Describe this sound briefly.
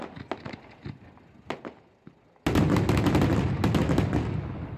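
Aerial fireworks bursting: a dense rush of reports and crackling thins out into scattered sharp pops.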